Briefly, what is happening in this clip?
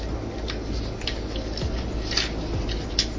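Small plastic snap-fit toy parts being handled and fitted together by gloved hands: faint scattered clicks with soft rubbing.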